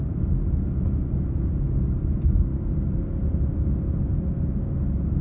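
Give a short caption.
Ford Focus RS engine and tyre noise heard inside the cabin while cruising steadily.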